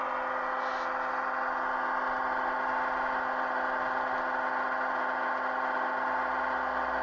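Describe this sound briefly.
HO-scale Athearn Genesis mechanical reefer's sound decoder playing its diesel genset refrigeration-unit running sound through a Soundtraxx Mega Bass 27 mm speaker: a steady droning hum with fixed tones.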